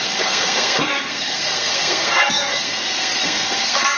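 Three metal clanks with a short ring, from aluminium formwork props being handled and set, over a loud steady hiss.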